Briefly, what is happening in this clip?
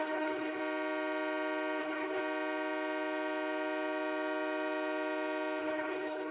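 Diesel locomotive's multi-chime air horn sounding one long, steady blast, several notes held together as a chord.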